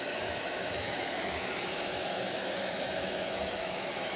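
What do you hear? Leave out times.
Vintage hair dryer running steadily, an even, continuous rush of fan and airflow whose tone wavers slowly.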